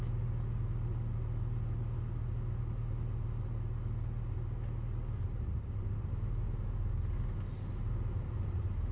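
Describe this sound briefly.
A car idling and creeping forward at low speed, heard as a steady low rumble.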